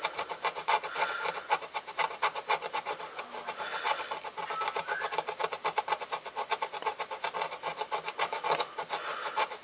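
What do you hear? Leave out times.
Small flathead screwdriver tip scraping the enamel coating off copper traces on a circuit board in many quick, irregular strokes, baring the copper so it can be tinned with solder.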